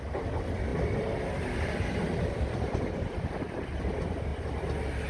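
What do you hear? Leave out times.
Class 185 diesel multiple unit passing close by.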